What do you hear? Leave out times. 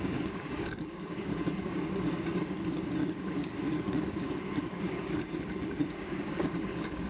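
Steady vehicle noise that runs on without a break or change.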